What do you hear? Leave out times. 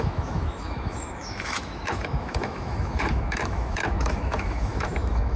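Socket wrench ratchet and metal tool clicking in short, irregular strokes as a new car battery is tightened down, with faint bird chirps and a low wind rumble.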